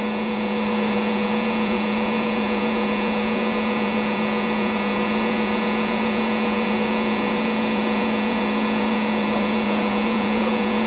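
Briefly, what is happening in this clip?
GMC Holding Corp electromagnetic engine running at a steady speed, belt-driving a large wheel: a steady hum with higher tones above it, its pitch unchanging.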